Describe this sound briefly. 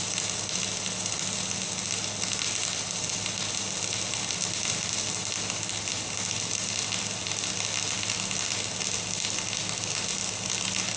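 Electric arc welding: the arc gives a continuous crackling sizzle, with a steady low hum beneath it.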